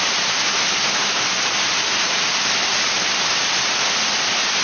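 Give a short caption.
Waterfall pouring over rock ledges into a pool: a steady rush of water with no breaks.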